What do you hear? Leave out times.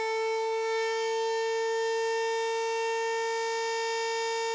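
Elektror S3 rotary siren winding down with falling pitch.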